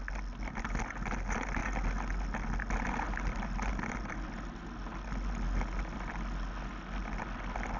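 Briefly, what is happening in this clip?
Wind rumbling on the microphone while a bike rolls fast down a dirt trail, with a constant rattle and scattered clicks and knocks over the bumps.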